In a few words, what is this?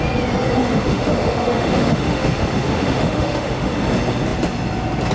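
train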